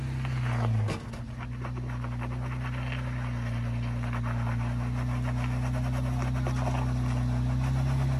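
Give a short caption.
Jeep Wrangler engine running at low crawling speed, its pitch rising and falling as the throttle is worked over rocks.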